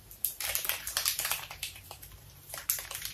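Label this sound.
packaging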